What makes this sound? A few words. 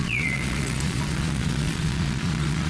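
animal squeak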